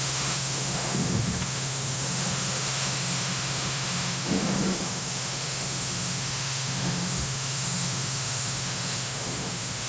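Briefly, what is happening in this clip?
Carpet-cleaning extraction wand spraying hot water into the carpet and sucking it back up: a steady spray hiss over the constant hum of the extraction machine, swelling briefly a couple of times as the wand is pushed and pulled.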